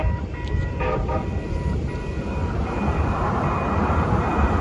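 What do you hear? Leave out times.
Light-rail train passing through a level crossing.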